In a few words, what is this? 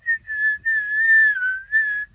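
whistling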